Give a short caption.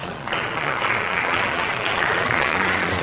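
Audience applauding.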